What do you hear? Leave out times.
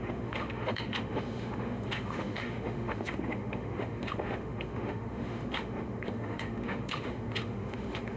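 Close-miked chewing of a mouthful of rice vermicelli, roast pork and salad greens: irregular wet mouth clicks and light crunches.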